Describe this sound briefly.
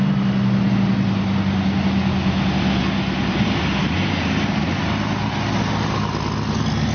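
Car engines as cars pull away.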